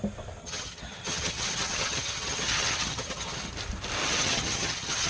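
Tissue paper rustling and crinkling as it is pulled back and lifted out of a shoebox by hand, starting about half a second in and stopping just before the end.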